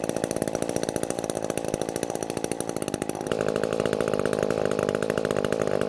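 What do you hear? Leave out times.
Echo PE-200 stick edger's small two-stroke engine running with its blade spinning.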